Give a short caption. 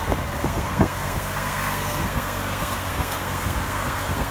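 Zamboni ice resurfacer's engine running steadily as the machine drives across the rink flooding the ice.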